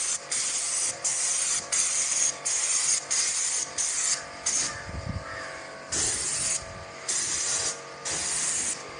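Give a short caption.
Graco 390PC airless paint sprayer's gun hissing in repeated short bursts as the trigger is pulled and released over and over, with a few longer pauses. A steady hum runs underneath.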